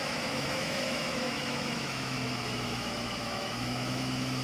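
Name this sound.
truck engine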